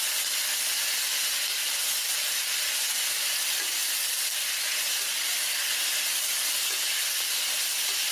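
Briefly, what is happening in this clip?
Stir-fry sizzling steadily in an Aroma nonstick electric wok on high heat (450°F), the chicken, green beans and peppers being stirred with a wooden spatula, with a few faint taps now and then.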